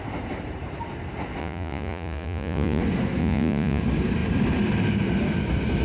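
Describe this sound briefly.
Kintetsu Hinotori electric limited express passing close.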